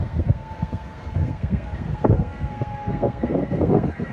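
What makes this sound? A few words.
siren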